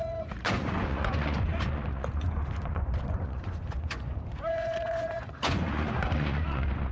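Two cannon shots from a 21-gun salute fired by towed ceremonial artillery pieces, about five seconds apart. Just before each shot a short steady tone sounds.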